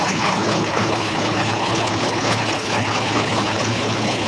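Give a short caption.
NASCAR race truck's V8 engine idling steadily, a constant low hum under loud engine noise.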